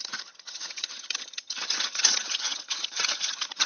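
Foil-lined plastic LEGO minifigure blind bag crinkling and crackling as a hand squeezes and works it, a dense run of sharp little crackles.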